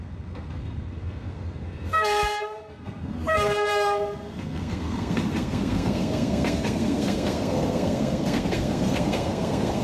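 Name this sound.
passenger train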